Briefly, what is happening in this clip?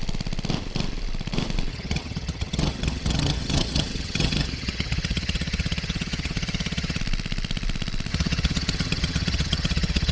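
Giant-scale P-51 Mustang RC model's GAUI F50 engine with its 21x10 propeller, run up on the ground.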